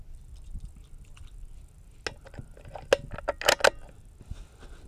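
Metallic clicks and rattles of .22 LR cartridges being loaded into the magazine of a Keystone 722 PT bolt-action rifle, with a quick cluster of sharper clicks between about three and four seconds in. Low wind rumble on the microphone underneath.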